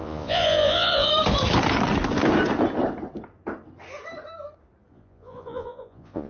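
A person's wavering high cry, then a jumble of thumps and rustling as the phone is jostled, then a few short, quieter cries.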